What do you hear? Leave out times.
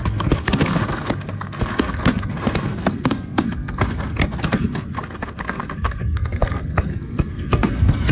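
Fireworks display.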